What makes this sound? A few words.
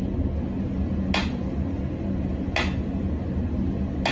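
tapping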